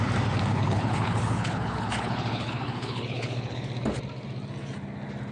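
Minivan engine idling, a steady low hum, under rustling handling noise, with one sharp click about three and a half seconds in as a door handle is worked.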